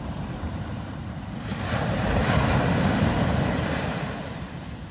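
Surf on a sand beach: a wave breaks and rushes up the shore, swelling about two seconds in and fading away near the end.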